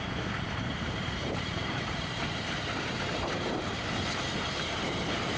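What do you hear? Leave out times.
Steam locomotive C22, a 1902 Beyer Peacock 2-6-0, running slowly with its carriages along the track, growing louder as it draws near.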